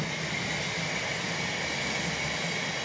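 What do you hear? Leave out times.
A long rake of loaded freight box wagons rolling past on jointed track.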